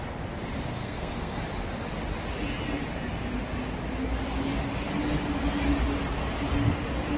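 Steady urban road traffic noise, with an engine hum coming in about two and a half seconds in and the overall sound growing a little louder toward the end.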